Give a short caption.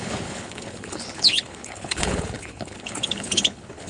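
A flock of budgerigars chattering, with bunches of high chirps coming and going, and wings flapping as birds flutter up and land.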